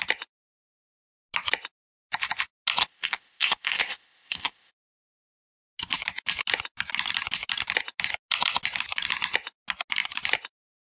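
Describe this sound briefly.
Typing on a computer keyboard.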